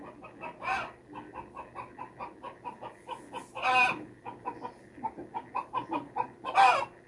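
Silver Laced Wyandotte chickens clucking in a steady, rapid run of about four to five clucks a second, broken by three louder, longer calls: about half a second in, about halfway, and near the end.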